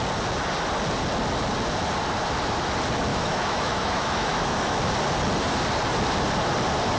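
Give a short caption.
Four JetsMunt 160 model gas turbines of a 1/5-scale RC Avro Vulcan running at high power, heard from a camera on the airframe: a loud rush of jet noise and air with a high thin whine, growing through the takeoff run and climb.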